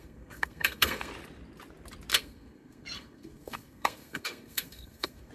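A metal mesh garden gate being unlocked with a key and pushed open: sharp metallic clicks and clanks of the lock and latch, with a brief creak about three seconds in, then a run of lighter clicks and taps.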